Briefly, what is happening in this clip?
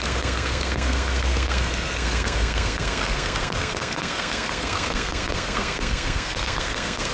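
Steady rain falling, with frequent sharp drops striking close by.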